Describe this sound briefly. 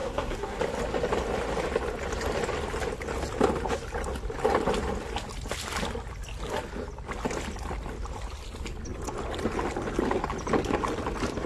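Shallow stream water splashing and sloshing as a line of plastic toy trucks is towed through it on a string.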